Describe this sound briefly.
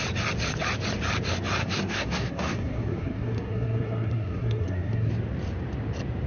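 Bow drill spun at speed: the wooden spindle grinds in the hearth board's notch with quick, even back-and-forth strokes of the bow, building up the hot dust that forms an ember.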